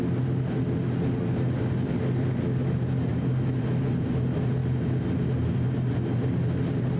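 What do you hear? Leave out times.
Cabin drone of an ATR 42-600's Pratt & Whitney PW127M turboprop engines and propellers at taxi power, heard from inside the fuselage: a steady, even hum with a strong low tone.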